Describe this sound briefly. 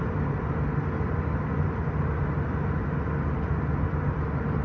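Steady roar of an Airbus A320's jet engines and rushing air heard inside the cabin from a window seat in flight, with a constant low hum and a faint steady tone.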